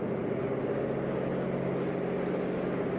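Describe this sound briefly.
Diesel-electric freight locomotive engine running under power as the train approaches.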